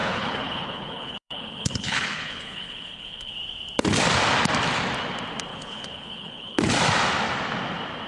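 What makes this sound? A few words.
firework cake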